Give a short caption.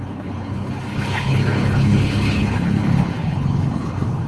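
A short click.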